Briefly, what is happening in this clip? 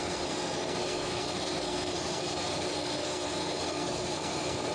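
Thermwood five-axis CNC router running: a steady machine hum with several constant tones from the spindle and its drives.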